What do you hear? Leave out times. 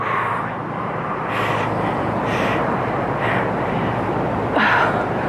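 A woman breathing hard through banded squats.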